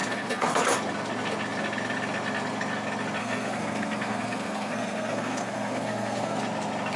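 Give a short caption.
Refrigeration vacuum pump running steadily, pulling a vacuum on the fridge's refrigerant lines to check that the soldered tubes hold.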